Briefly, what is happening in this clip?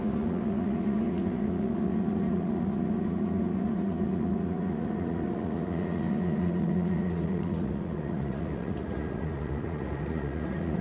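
Scania K230UB bus's five-cylinder diesel engine and ZF automatic gearbox heard from inside the saloon while under way.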